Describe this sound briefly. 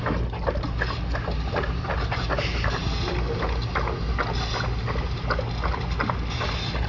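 German shepherd puppies lapping water from a metal bowl: a quick, irregular run of wet clicks.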